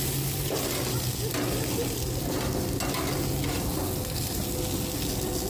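Acorn squash and onion sizzling in a stainless-steel grill basket on a grill while metal tongs toss them, with four sharp scrapes and clicks of the tongs against the basket.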